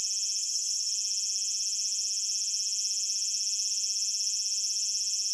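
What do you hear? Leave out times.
A caged large brown cicada (aburazemi) singing a loud, steady, unbroken high shrill that holds without a break throughout.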